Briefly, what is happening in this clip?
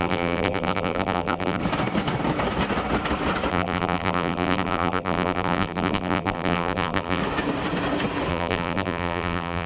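British Rail Class 20 diesel locomotive's English Electric engine running under power, with a high steady whine, growing louder as it approaches and passes hauling coaches.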